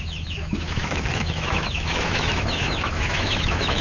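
Baby chicks peeping: a flurry of short, high, falling cheeps that gets busier from about a second in. A steady high hiss runs underneath.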